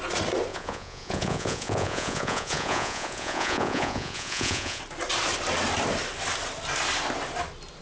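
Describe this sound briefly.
Cardboard packaging and bubble wrap being pulled off a new car body panel: irregular rustling, crinkling and scraping as the box is torn open and handled.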